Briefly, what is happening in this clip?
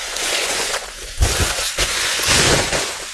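Bubble-wrap packaging and plastic sleeves crinkling and rustling in irregular bursts as handfuls of packets are slid out.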